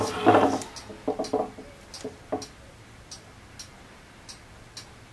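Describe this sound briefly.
Steady, evenly spaced ticking throughout.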